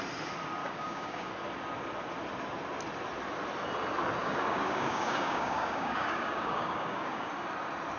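Street traffic noise that swells to its loudest between about four and six seconds in, as a vehicle passes, then eases off.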